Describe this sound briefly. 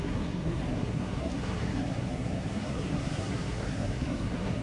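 Steady low engine rumble of a boat, with wind on the microphone.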